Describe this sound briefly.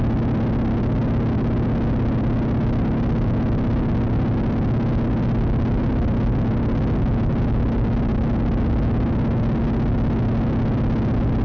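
PZL-104 Wilga light aircraft's engine and propeller droning steadily in level flight, heard loud from on board with no change in power.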